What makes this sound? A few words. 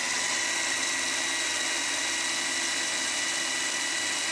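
belt sander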